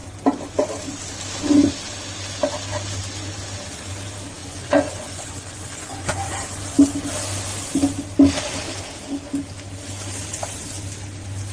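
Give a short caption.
A wooden spatula taps, knocks and scrapes irregularly on a non-stick pan as pav buns are turned to toast the other side. Faint butter sizzling and a low steady hum run underneath.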